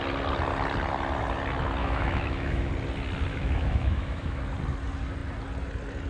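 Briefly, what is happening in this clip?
Piston engine and propeller of a biplane flying a low pass.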